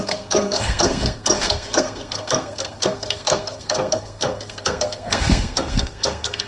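Hydraulic shop press being pumped by hand: the bottle jack's handle and pump click and clank about three times a second, unevenly, as the ram presses a lathe spindle out of its bearing. A couple of duller thumps come a little before the end.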